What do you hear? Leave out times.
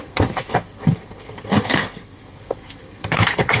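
A parcel being opened by hand.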